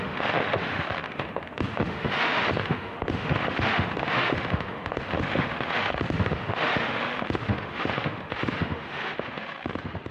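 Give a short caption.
Fireworks going off.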